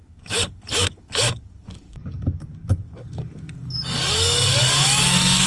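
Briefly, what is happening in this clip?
19.2-volt cordless right-angle drill boring a 1/16-inch pilot hole in a car's brake pedal. It starts with a quick series of short pulses.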